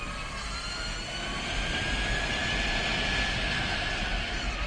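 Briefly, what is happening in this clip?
Electric go-kart's motor whine.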